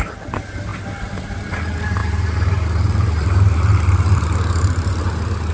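Super73 electric bike towing a loaded boat trailer rolling past: a low hum and rushing tyre noise that grow louder as it approaches, loudest about three and a half seconds in.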